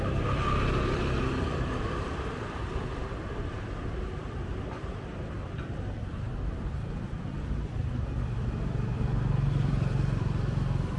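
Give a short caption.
Street traffic.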